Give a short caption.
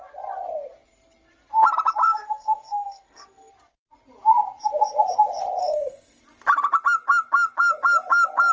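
Bangkok-strain zebra dove (perkutut) cooing: about six phrases of rapid staccato notes with short pauses between.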